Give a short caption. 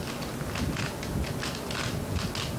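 A 3x3 speedcube being turned quickly by hand, a fast irregular run of sharp plastic clicks as the layers snap round while it is scrambled for the next solve.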